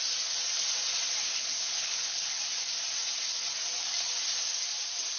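Chopped tomato hitting hot mustard oil in a kadai: a sudden loud sizzle that starts a moment in and keeps up as a steady hiss while the tomato is stirred with a spatula.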